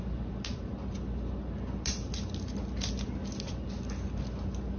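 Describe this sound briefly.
Garlic cloves being peeled by hand: faint crackling of the dry papery skin, with a few sharp clicks.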